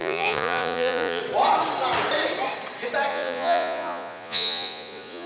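A basketball bouncing on a hardwood gym floor, with a few sharp strikes, while players' and spectators' voices echo around the hall.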